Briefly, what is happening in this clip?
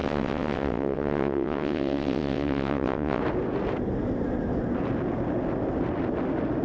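Steady wind buffeting the microphone over the rumble of a Bolliger & Mabillard stand-up roller coaster train running fast along its steel track.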